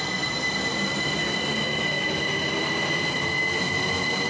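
British Rail Class 387 electric multiple unit running in along the platform: a rumble with a steady high-pitched whine in several tones on top, growing slowly louder as the train nears.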